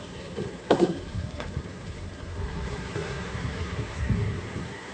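Motor scooter engine running, heard from above, with a sharp loud knock about a second in and a fainter one just after.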